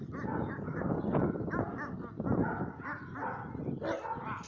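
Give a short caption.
Kangal shepherd dog barking over and over, stirred up by a decoy in protection training.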